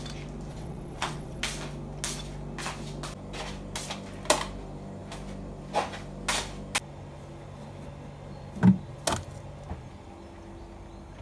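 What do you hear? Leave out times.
Kitchen handling sounds: scattered sharp clicks and knocks of containers and food being taken from a fridge and moved about, over a low steady hum.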